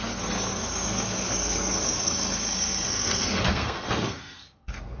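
Cordless drill boring a rivet hole through aluminum angle, the motor and bit running steadily at speed. It fades out and stops near the end.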